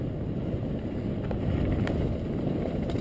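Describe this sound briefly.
Wind buffeting the microphone over the rumble of mountain bike tyres rolling down a rocky dirt trail, with scattered clicks and knocks from stones and the bike rattling.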